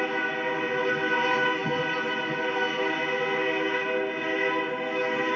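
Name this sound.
train horn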